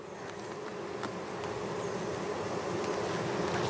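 Honey bees buzzing around an opened hive: a steady hum that grows steadily louder, with a few faint clicks.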